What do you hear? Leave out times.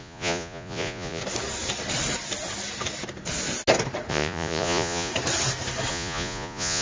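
Automated cable-assembly machine running, its pneumatic actuators letting off short, irregular puffs of air among sharp mechanical clicks.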